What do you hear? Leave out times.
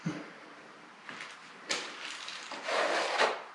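Metal drywall knife scraping and knocking while joint compound is spread along a wall corner.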